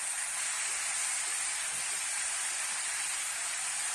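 Pork and sliced red onion frying in a blackened wok: a steady sizzling hiss.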